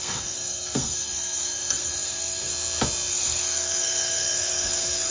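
Old dusk-to-dawn barn light fixture giving off a steady, really loud electrical buzz, growing louder as it is approached, with a few sharp knocks. The buzz is a sign of the worn-out fixture failing, which can't be good.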